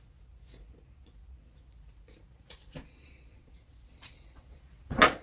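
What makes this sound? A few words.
plastic bag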